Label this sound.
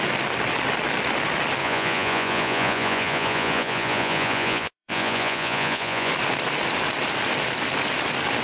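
rain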